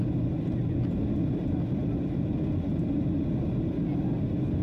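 Steady low rumble of an airliner's jet engines and airflow, heard from inside the passenger cabin in flight.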